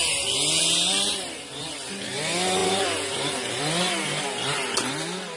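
Chainsaws revving up and down again and again, several overlapping, with the pitch climbing and dropping every second or so.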